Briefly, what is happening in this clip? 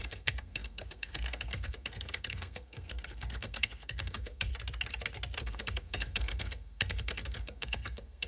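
Fast, continuous typing on a Keychron K3 low-profile mechanical keyboard fitted with Gateron low-profile optical linear white switches: a dense, unbroken run of keystroke clicks.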